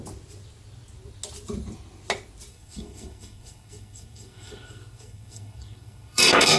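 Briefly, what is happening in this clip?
Small clicks and light scraping of a Phillips screwdriver undoing the earth-strap screw on an air compressor motor's end bracket.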